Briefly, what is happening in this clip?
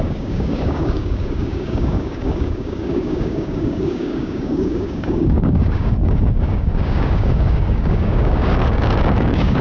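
Wind rushing over the microphone of a camera worn by a snowboarder riding downhill, mixed with the board sliding and scraping over the snow.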